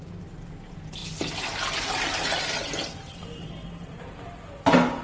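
Water poured into an aluminium pot of thick chicken biryani masala, splashing for about two seconds: the cooking water for the rice being added.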